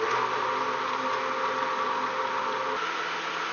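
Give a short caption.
Electric countertop blender blending milk and bael fruit pulp in a plastic jar. A few knocks as the lid is put on.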